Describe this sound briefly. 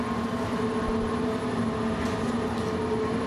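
Bakery machinery running: a loud, steady mechanical drone with a constant hum.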